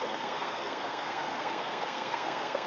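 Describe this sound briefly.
Fast-flowing forest stream running over stones in a steady, unbroken rush of water.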